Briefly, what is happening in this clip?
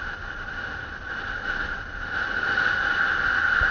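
Steady high-pitched hum of a bicycle rolling on an asphalt road, carried into a camera mounted on the bike.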